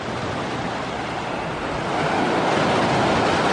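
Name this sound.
ocean waves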